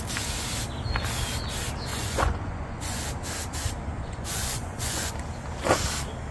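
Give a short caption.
Air-powered paint spray gun hissing in many short bursts as the trigger is pulled and released, laying paint onto a steel mower deck. Under it, a steady low rumble of wind on the microphone.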